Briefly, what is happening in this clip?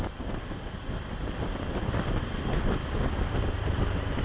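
Wind buffeting the microphone over the engine and road noise of a Cagiva Navigator V-twin motorcycle riding along.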